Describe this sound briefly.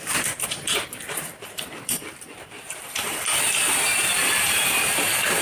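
Soft irregular smacks and clicks of people eating biryani by hand: fingers working the rice and mouths chewing.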